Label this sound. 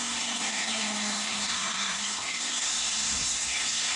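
circular saw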